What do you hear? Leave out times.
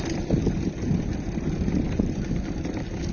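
Mountain bike rolling downhill over a dirt trail.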